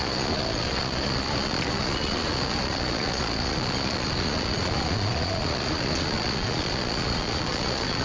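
Steady high-pitched insect drone, one unbroken tone throughout, over a faint low rumble.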